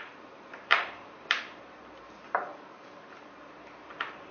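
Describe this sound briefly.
Small metal repair tools, a precision screwdriver at work on a tiny screw, clicking and tapping against the iPhone 4's metal internals as the screw is undone. About nine light, sharp clicks come at uneven intervals.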